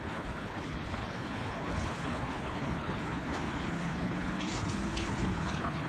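Road traffic: a steady rumble of passing vehicles, with an engine hum coming in about halfway through and growing louder toward the end.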